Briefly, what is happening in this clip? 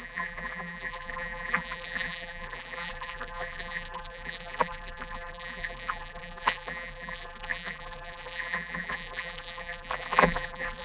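Water splashing and lapping around a kayak on open water, with many short sharp splashes and knocks scattered throughout.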